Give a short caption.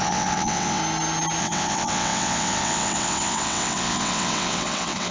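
Dodge Ram 3500's Cummins turbo-diesel pulled at full throttle on a chassis dyno, rolling coal. The engine note climbs steadily in pitch.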